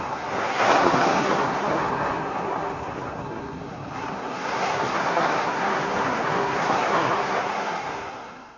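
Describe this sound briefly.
Ocean surf.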